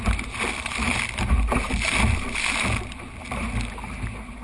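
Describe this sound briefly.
A small sailing dinghy under way: water rushing and splashing along the hull, with wind gusting over the microphone.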